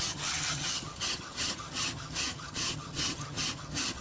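Bee smoker's bellows pumped steadily, about three puffs of air a second, to keep the fire drawing while it is packed with pine straw so it doesn't suffocate.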